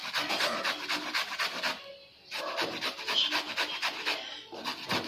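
An unripe saba banana being grated on a stainless steel box grater: quick rasping strokes, about six or seven a second, with short pauses about one and a half seconds in and near the end.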